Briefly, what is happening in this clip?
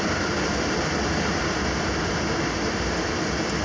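Storm-force typhoon wind funnelled between high-rise tower blocks, with heavy wind-driven rain: a loud, steady rushing noise.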